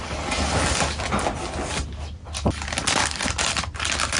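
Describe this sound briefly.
Tissue wrapping paper crinkling and rustling as hands unfold it, a dense run of small crackles.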